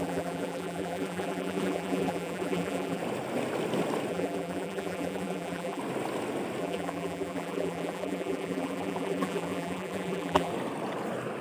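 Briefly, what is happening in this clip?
Steady rush of a fast river flowing over rapids and rocks, with a few faint clicks.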